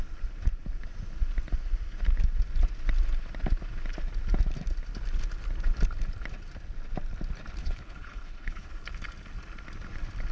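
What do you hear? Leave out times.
Mountain bike riding fast down a rough gravel track: tyres crunching over stones, the bike rattling and knocking over bumps, and wind rumbling hard on the camera's microphone.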